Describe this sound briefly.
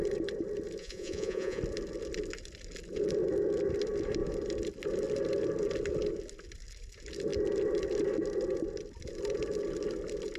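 Muffled underwater sound of a snorkeler breathing through a snorkel, heard through a waterproof camera housing.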